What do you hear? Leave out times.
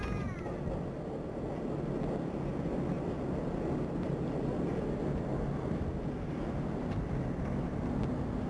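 New York City subway train (N line) running on the rails: a loud, steady rumble and rattle of wheels and car.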